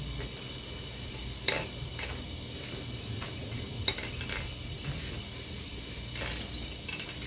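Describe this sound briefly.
Hands mixing sliced onions with gram flour and spices in a stainless steel bowl, with a few sharp metal clinks spread through, over a faint low hum.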